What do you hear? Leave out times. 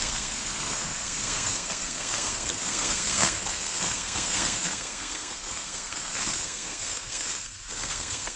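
Blue plastic tarpaulin crinkling and rustling as it is unfolded and spread out by hand.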